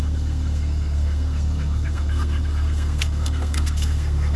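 Steady low drone of an automatic car wash heard from inside the car's cabin, with a German Shepherd panting close by and a few light clicks about three seconds in.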